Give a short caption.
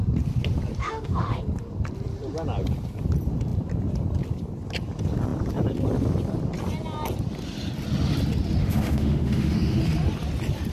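Background voices and outdoor ambience.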